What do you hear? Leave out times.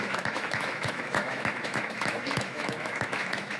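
A roomful of people applauding together, with some sharp single claps standing out close by.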